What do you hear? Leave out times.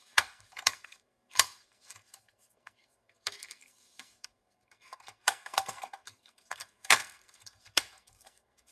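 Scattered sharp plastic clicks and snaps as the palmrest top cover of an HP Pavilion dv6000 laptop is unclipped from the chassis, after a screwdriver works out a last screw.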